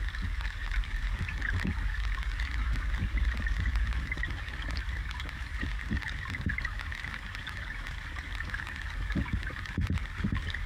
Vilnius, Lithuania, river Neris underwater
rain comes. we stand under the bridge and listen underwaters of river Neris. shits and trashs flows and hit my hydrophone...
Vilniaus apskritis, Lietuva, 28 September 2019